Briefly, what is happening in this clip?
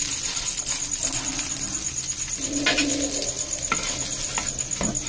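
Butter sizzling in a hot non-stick frying pan as a naan is brushed with a silicone pastry brush.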